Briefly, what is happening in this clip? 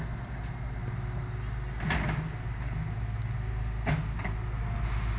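PESA SA133 diesel railcar approaching at low speed, its diesel engine droning steadily.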